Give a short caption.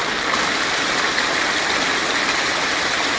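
Steady, even rushing noise like flowing water.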